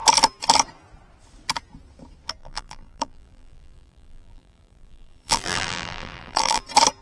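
BSA Super10 pre-charged air rifle firing a single sharp shot about five seconds in, followed by a short fading rush and a couple of quick mechanical clicks about a second later. Earlier there are two short clusters of clicks about half a second and half a second in, and a few faint ticks around the middle.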